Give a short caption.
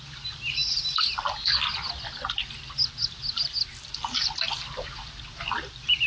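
Many songbirds singing and calling at once, a steady stream of short chirps and trills, with water dripping and trickling from the canoe's paddle strokes.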